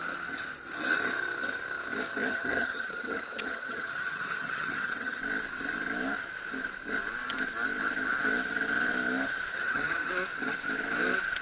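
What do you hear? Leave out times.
Off-road dirt bike engines running and revving, heard from on board one of the bikes, the pitch rising and falling repeatedly with throttle and gear changes over a steady high whine.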